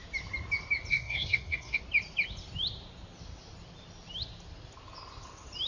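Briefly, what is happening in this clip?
Several songbirds singing and chirping together: short repeated chirps from more than one bird.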